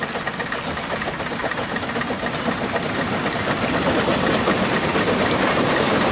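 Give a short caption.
Narrow-gauge steam locomotive passing with a short freight train: the train noise swells as it approaches.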